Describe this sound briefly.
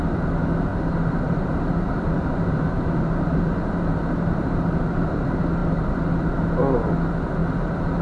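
Diesel engine idling steadily, a low, even drone heard from inside a truck cab.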